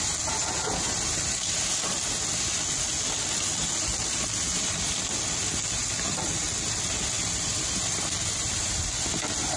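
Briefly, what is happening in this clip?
Meat patties and chicken sizzling on the grates of a gas barbecue grill, a steady high hiss.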